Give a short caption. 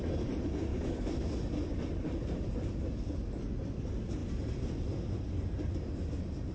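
BNSF mixed freight train's cars (tank cars, covered hoppers, gondolas) rolling past close by: a steady, unbroken rumble of steel wheels on the rails.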